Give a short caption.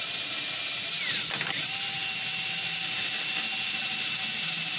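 Angle grinder with an 80-grit sanding disc starting up and running with a steady high whine while sanding corroded aluminum.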